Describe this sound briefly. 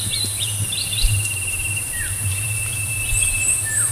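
Field ambience of insects and birds: a steady high-pitched insect drone under a rippling trill.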